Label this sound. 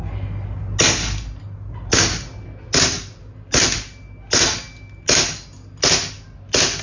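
airsoft pistol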